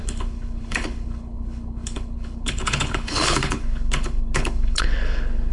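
Computer keyboard keys clicking softly in irregular spurts as code is typed.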